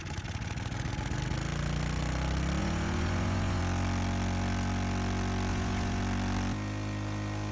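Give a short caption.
Small single-cylinder snowblower engine pull-started with its recoil rope: a few clacks from the pulls.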